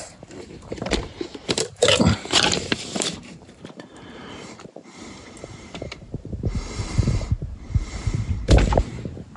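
A paper flyer being handled: intermittent rustling and crinkling, with a sharp click about one and a half seconds in and a dull thump near the end.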